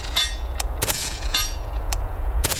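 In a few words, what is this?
suppressed rifle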